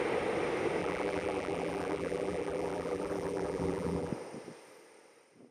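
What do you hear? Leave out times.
Shinkansen train passing at high speed.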